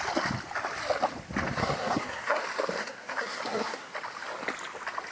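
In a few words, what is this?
footsteps in water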